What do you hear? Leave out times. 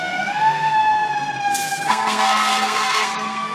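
Fire truck sirens.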